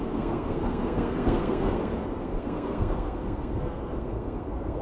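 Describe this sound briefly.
R62A subway car running along the track, heard from inside the car: a loud, steady rumble and rattle of wheels and car body that swells and eases a few times.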